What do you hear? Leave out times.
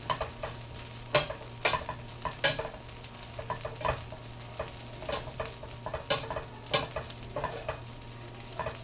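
Small dried anchovies stir-frying in oil in a pan.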